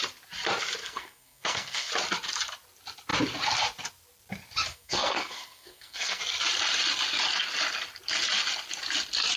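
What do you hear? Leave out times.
Cardboard box and plastic-wrapped packs of firecrackers being handled and rustled, in irregular bursts with a few sharp clicks.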